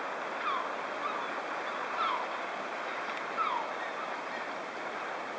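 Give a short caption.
Sea swell washing and breaking against a rocky cliff base, a steady rushing wash of surf.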